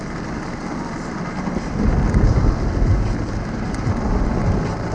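Car driving through heavy rain on a flooded road, heard from inside: a steady hiss of rain and wet tyres over a low engine and road rumble, which grows louder about two seconds in.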